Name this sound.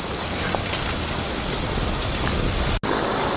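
simmering soup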